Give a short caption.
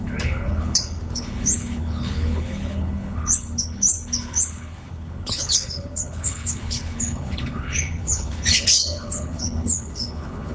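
Caged kemade (flowerpecker) singing: rapid clusters of short, sharp, high chirps, over a steady low hum.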